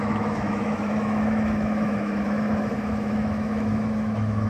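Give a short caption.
Outboard motor of a 2005 Hydra-Sports Lightning 212 center console running steadily as the boat cruises, a low engine drone over the rush of water along the hull and some wind.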